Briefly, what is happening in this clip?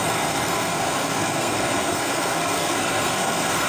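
Gas plumbing torch burning with a steady hiss as its blue flame heats a copper pipe fitting.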